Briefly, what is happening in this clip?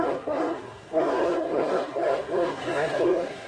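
Amtrak GE Genesis passenger locomotive blowing its multi-chime air horn in several blasts, long and short, at a grade crossing, the pitch dropping as it passes.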